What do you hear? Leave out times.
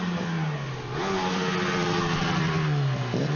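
Suzuki RG250 Walter Wolf two-stroke twin. It is first ridden, its revs rising and falling.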